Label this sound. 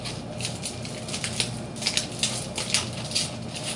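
dryer vent duct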